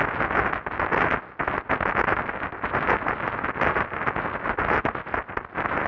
Sound effects > Objects / House appliances
Error TV Noise 2
Error, Noise, Radio, TV